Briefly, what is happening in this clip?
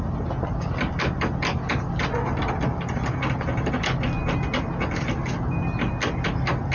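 Chickens pecking close to the camera: many sharp, irregular taps over a low steady hum.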